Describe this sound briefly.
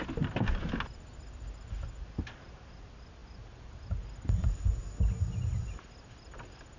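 Clicks and rustles of hands working a utility vehicle's cab door handle and the paper tag on the ignition key.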